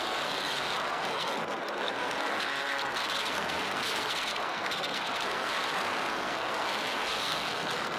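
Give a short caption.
A sled sliding fast over snowy lake ice, towed by a KTM EXC 300 two-stroke dirt bike, with heavy wind noise on the microphone.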